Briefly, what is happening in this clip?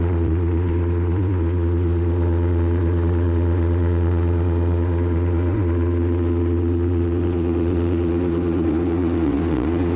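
Paramotor engine running at a steady speed.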